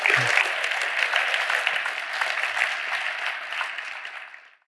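Audience applauding, many hands clapping together, which cuts off near the end.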